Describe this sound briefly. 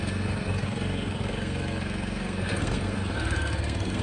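Small gasoline engine of a Salsco round bale wrapper running steadily while a bale is being wrapped.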